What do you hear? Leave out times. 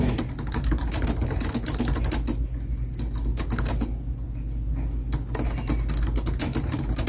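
Fast typing on a laptop keyboard: quick runs of key clicks broken now and then by short pauses, over a low steady hum.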